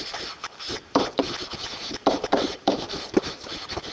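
Stylus tapping and rubbing on a hard writing surface while words are handwritten: a series of short, light taps, about two a second, with soft scratching between them.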